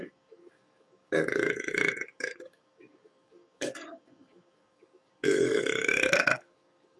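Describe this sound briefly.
A woman belching loudly.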